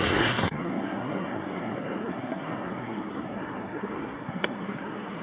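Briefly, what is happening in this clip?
Sea surf washing steadily against a rock jetty.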